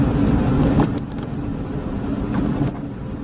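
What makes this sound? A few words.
keyboard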